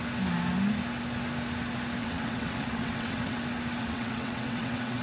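Steady motor hum with an even hiss from a running appliance, with a short voiced 'hmm' about half a second in.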